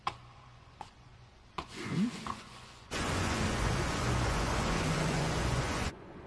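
Heavy rain, a loud, even hiss that comes in suddenly about three seconds in and cuts off about three seconds later. Before it, only a faint hum with a few soft clicks.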